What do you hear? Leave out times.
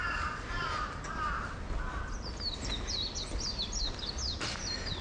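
Birds calling.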